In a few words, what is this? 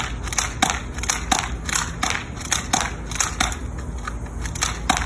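airsoft pistol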